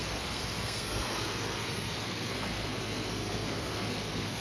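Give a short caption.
Steady rushing hiss of spraying water in a self-service car wash bay, from the hose-fed foam brush and wash equipment, with a steady low hum of pumps or machinery underneath.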